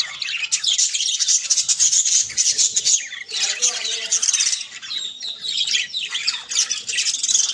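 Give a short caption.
A flock of budgerigars chattering and chirping continuously, a dense run of rapid high calls that dips only briefly now and then.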